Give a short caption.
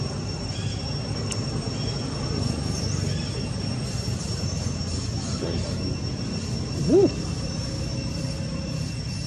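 A steady high-pitched whine over a low outdoor rumble.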